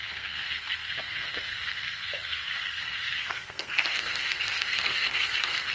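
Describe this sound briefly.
Baitcasting reel being cranked on a lure retrieve: a steady whirring of the reel's gears.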